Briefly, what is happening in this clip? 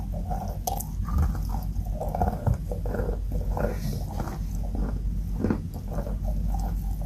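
A lump of chalk bitten and chewed, giving dry crunching and grinding.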